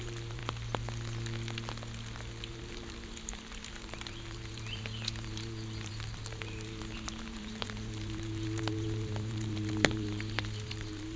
Morasko, road towards the nature reserve - rain deflector
(binaural) crunch of rain drops falling from the trees on my umbrela. turbulent plane roar. wraped in a web of bird chirps.